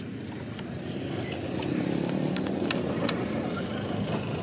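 A vehicle engine runs steadily and grows slightly louder about one and a half seconds in. A few sharp clicks come from tools and cable parts being handled.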